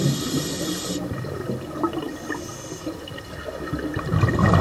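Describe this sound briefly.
Scuba regulator breathing underwater: five slow, bubbling exhalations, with a short hiss from the demand valve on the inhales between them.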